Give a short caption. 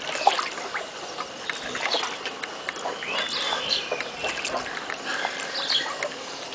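Pool water splashing, sloshing and trickling as a swimmer paddles and wades through it, with short high chirps throughout.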